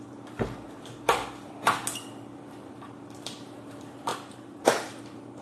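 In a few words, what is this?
slime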